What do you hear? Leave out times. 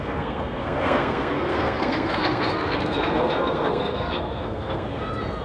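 Aero L-39 Albatros jet trainer's turbofan engine during a low display pass: a loud rush of jet noise with a high turbine whine that falls in pitch as the jet passes.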